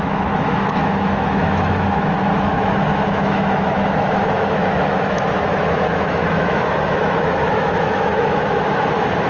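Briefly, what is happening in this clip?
HŽ Cargo electric locomotive running slowly past at close range.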